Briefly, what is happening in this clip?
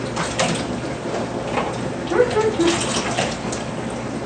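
Kitchen faucet running in a steady stream into a small plastic bucket held under the tap, filling it with water.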